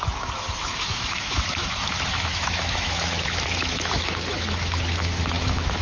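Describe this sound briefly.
Rain falling on a lake's surface: a dense hiss of drops with scattered sharper drips.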